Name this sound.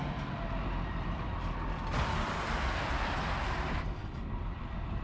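tractor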